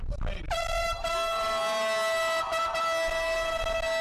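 Air horn blown in the crowd as a graduate's name is called: one long, steady, very loud blast that starts just under a second in and is still sounding at the end, with a fainter wavering tone beneath it.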